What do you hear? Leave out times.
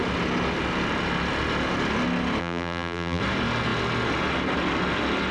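Excavator-mounted vibratory pile driver running steadily, along with the excavator's engine, as it drives a wooden pile down into the seabed.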